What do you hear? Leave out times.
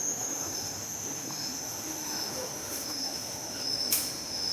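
Steady chorus of insects such as cicadas or crickets, a continuous high-pitched drone.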